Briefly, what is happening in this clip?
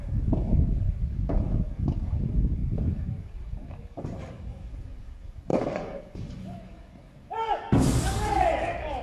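Padel rally.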